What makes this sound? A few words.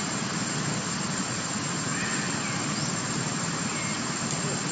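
outdoor ambience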